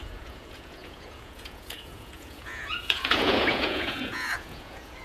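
Wings of several house crows flapping as they take off together: a loud rush of flapping about two and a half seconds in, lasting nearly two seconds.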